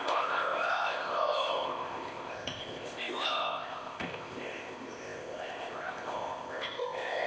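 Futsal players' shouts echoing in a sports hall, loudest about half a second to one and a half seconds in, again near the middle and near the end. Between them come short thuds of the ball on the wooden floor.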